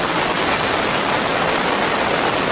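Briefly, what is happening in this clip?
Wind rushing hard over the microphone of a Yamaha sport motorcycle ridden at about 160 km/h.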